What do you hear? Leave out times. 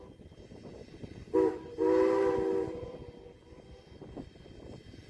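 Strasburg Rail Road No. 89, a 2-6-0 steam locomotive, working toward the camera.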